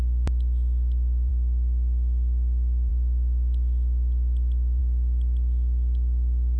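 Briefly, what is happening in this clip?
Steady low electrical hum with a ladder of overtones, and faint scattered ticks.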